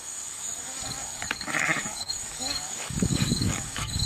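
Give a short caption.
Insects chirping outdoors in a quick, evenly pulsing rhythm over a steady high-pitched drone.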